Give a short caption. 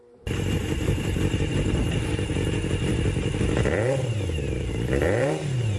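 Kawasaki Zephyr χ's air-cooled inline-four through an RPM 4-into-1 aftermarket exhaust.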